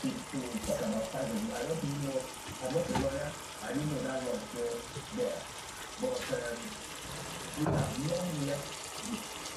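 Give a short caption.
Egusi (ground melon seed) and stockfish frying in palm oil in a pot, stirred with a wooden spoon: a steady sizzle and stir.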